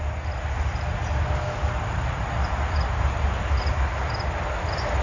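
Outdoor ambience: faint, short, high-pitched insect chirps recurring about every half second over a steady hiss and a low rumble.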